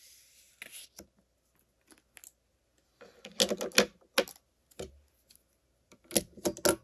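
Plastic pens, markers and card sheets being set down on a wooden desk. A short sliding rustle comes first, then scattered hard clicks and taps in two busy clusters.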